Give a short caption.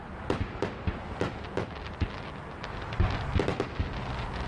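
Aerial fireworks display heard from a few hundred yards away.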